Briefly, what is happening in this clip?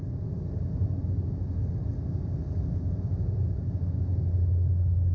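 Inside the cabin of an Embraer 195 climbing after takeoff, beside the wing engine: a steady low drone of the GE CF34-10E turbofans and rushing air.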